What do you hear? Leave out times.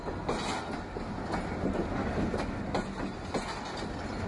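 Pakistan Railways passenger coaches rolling past close by, the wheels clacking over rail joints in a steady clickety-clack over a continuous rumble.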